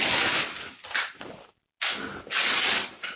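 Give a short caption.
Footsteps across a floor littered with debris and plastic sheeting.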